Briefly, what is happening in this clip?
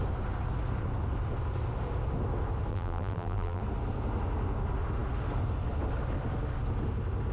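Sailboat's inboard engine running steadily, heard as a loud low rumble throughout.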